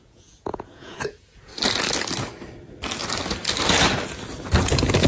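Plastic packaging crinkling and rustling as it is handled: a clear zip-lock bag of clothing and a white plastic mailer. Quiet at first, then dense crackly bursts from about two seconds in.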